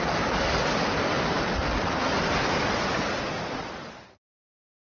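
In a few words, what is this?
creek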